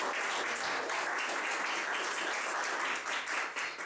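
Audience applauding, a dense patter of clapping that thins out near the end.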